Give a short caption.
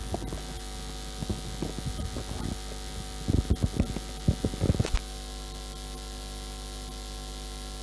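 Steady electrical mains hum with several steady tones over it. It is broken by two clusters of knocks and clatter.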